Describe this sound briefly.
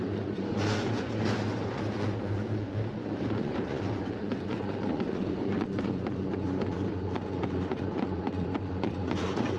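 Wheels of a sled on a Wiegand summer bobsled run rumbling steadily along its stainless steel trough, with occasional sharp scrapes and clacks.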